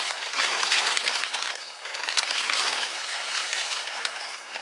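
Black plastic tarp crackling and rustling as it is dragged and unrolled across the soil, with a brief lull about two seconds in.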